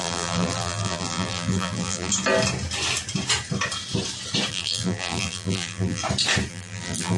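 Egg-coated potato-and-egg koftas frying gently in medium-hot ghee in a pot: soft sizzling with scattered crackles and pops as more balls are added to the fat.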